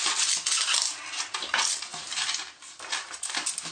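Unpacking handling noise: the plastic high-voltage probe and its ground lead being picked up and shifted about over polystyrene packing trays, giving irregular clattering knocks, scrapes and rattles.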